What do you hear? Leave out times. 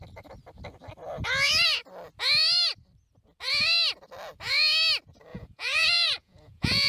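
Armadillo screaming.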